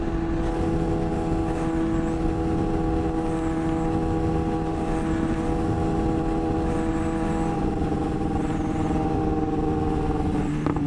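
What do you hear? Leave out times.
Motorcycle engine held at high revs at speed, a loud steady drone with wind rush.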